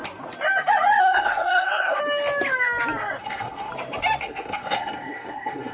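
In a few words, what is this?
chicken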